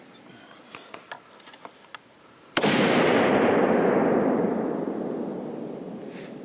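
A single rifle shot from a scoped single-shot primitive-weapon rifle about two and a half seconds in: a sharp crack followed by a long echo that fades away over about four seconds. A few light clicks come before it.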